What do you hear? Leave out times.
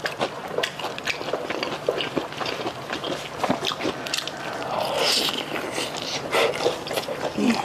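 Close-miked biting and chewing of a sauce-coated fried chicken drumstick: wet, sticky mouth sounds with many small crackles and clicks.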